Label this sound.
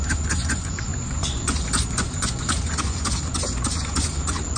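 spray bottle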